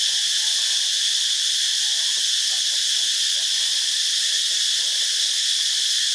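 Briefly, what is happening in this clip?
A chorus of insects droning steadily and high-pitched, without a break.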